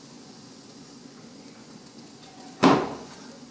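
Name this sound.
sizzling meat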